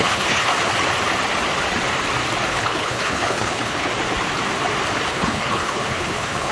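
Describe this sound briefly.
A shallow rocky stream rushing and splashing over stones, roots and a small cascade.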